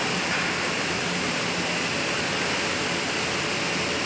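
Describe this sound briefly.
Steady, loud rushing noise with a faint low hum running through it, unchanging throughout.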